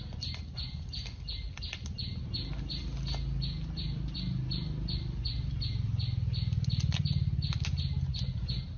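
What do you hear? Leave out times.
Hands peeling the shell off a boiled tiger prawn, with scattered crackling clicks of shell and some chewing.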